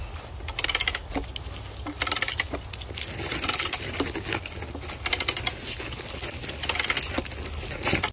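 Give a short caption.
Ratchet handle being worked back and forth to turn a screw-type log splitter into the side grain of a log, its pawl clicking in short irregular runs. The screw is not gaining grip: its threads are pulling the soft, punky wood out.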